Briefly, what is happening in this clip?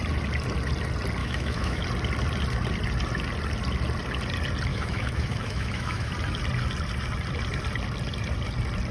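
Dirty carpet-cleaning waste water gushing out of a PVC pipe on a hose into a floor drain grate, splashing steadily.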